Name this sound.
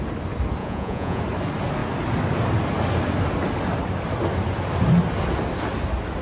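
ocean waves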